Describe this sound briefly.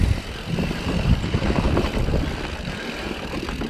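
Mountain bike riding down dirt forest singletrack: a low rumble from the tyres on the trail, broken by irregular knocks and rattles from the bike over roots and bumps.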